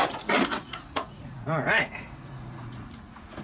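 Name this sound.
power tool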